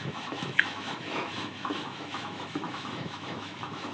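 Whiteboard duster rubbing across a whiteboard as it is wiped clean: faint scrubbing strokes, with one short click a little under a second in.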